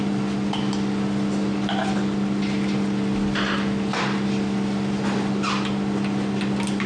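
Scattered metal clicks and clanks as a compression tester's hose and threaded adapter are handled and fitted into a spark plug well of an engine's cylinder head, over a steady hum.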